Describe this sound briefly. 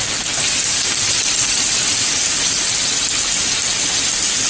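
Hot oil sizzling and crackling in a pan as a tempering of onion, green and dried red chillies, curry leaves and cumin seeds fries, the cumin browning as the baghar comes ready.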